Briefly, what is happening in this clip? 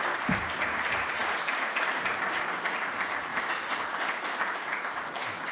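Audience applauding.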